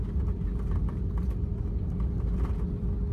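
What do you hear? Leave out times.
Cabin noise of an Airbus A320-200 rolling out on the runway just after touchdown: a loud, steady rumble of wheels and engines.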